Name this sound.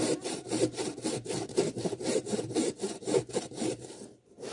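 hand saw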